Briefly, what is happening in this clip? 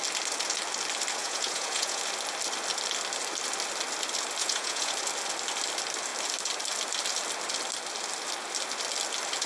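Underwater ambient noise over a shallow rocky seabed: a steady crackling hiss of dense, irregular sharp clicks, picked up through the sealed body of a Panasonic FT3 waterproof camera.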